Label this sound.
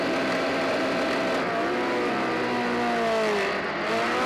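motorcycle engine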